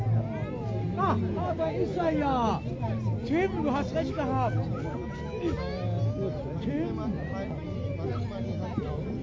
berlin wall of sound - lohmuhle sommerfest 2. f.bogdanowitz 29/08/09
Berlin, Germany